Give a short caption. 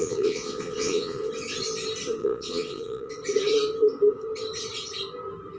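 Hands working dry potting mix of cocopeat, garden soil and rice hull in a plastic tray: repeated gritty rustling and scratching. Birds call and chirp in the background.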